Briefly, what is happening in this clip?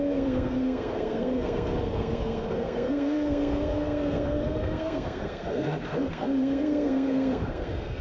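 The Traxxas M41 RC speedboat's brushless electric motor and propeller whine, with the pitch rising and falling as the throttle changes, over a wash of water noise.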